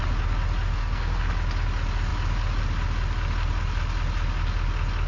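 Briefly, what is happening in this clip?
Duramax diesel pickup tow truck engine running steadily at low speed while reversing a trailer, a constant low drone.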